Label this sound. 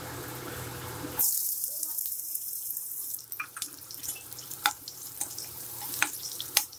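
frying onions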